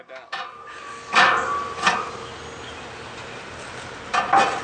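Metal cooking grates clanking against each other and the grill's rim as they are set into a kamado grill: a few sharp clanks, the loudest near the end.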